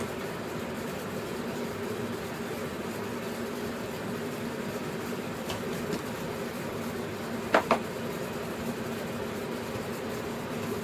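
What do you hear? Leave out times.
A steady mechanical hum.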